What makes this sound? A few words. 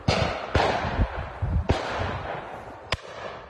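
shotgun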